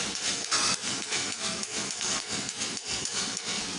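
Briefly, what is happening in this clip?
Rapid, steady hammer blows on red-hot sheet steel over a stake anvil, raising an armour gauntlet's hourglass cuff and driving the metal towards the wrist.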